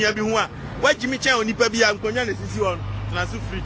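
A man talking fast in a street, with traffic behind him; a steady low engine drone from a nearby motor vehicle comes in a little past halfway and carries on under his voice.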